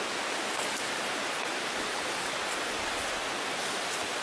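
Steady, even hiss of outdoor background noise, with two faint clicks about a second apart.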